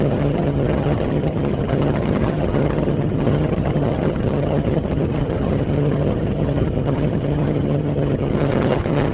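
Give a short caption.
Motorcycle engine accelerating through the gears, its pitch climbing, dropping at each shift and climbing again.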